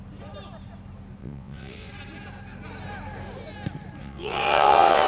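Football players and bench shouting to each other across an open pitch during play, with a single thud about three and a half seconds in. About four seconds in, many voices break into loud yelling all at once: players and bench celebrating a goal.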